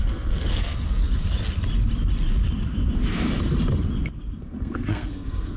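A steady high-pitched insect drone from the riverside forest over a constant low rumble on the microphone, with short rushes of noise about half a second in and again about three and a half seconds in.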